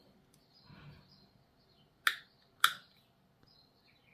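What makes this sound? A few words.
plastic parts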